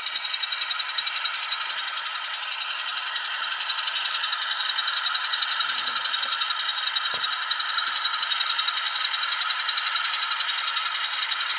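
ESU LokSound 5 Micro decoder playing its ALCO 6-539T diesel engine sound through a tiny 8x12 mm sugar cube speaker in an N scale RS-1 model: an even, rhythmic chugging with no bass. A couple of faint knocks come about halfway through.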